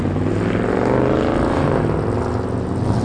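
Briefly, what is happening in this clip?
A pickup truck's engine pulling away under throttle.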